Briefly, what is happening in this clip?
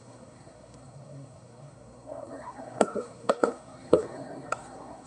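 Silicone spatula scraping bread dough around a stainless steel mixing bowl.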